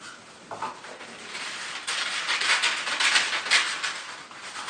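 Newspaper rustling and crinkling as it is wound onto a cardboard toilet-roll tube: rough, crackly paper noise starting about one and a half seconds in and easing off near the end.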